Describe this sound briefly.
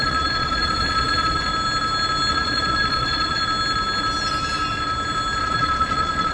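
Level-crossing warning bell ringing continuously and steadily while the barrier is down, over a low background rumble.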